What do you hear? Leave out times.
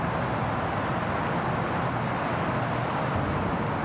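Steady road traffic noise, a continuous rush of passing vehicles from the highway overpass overhead.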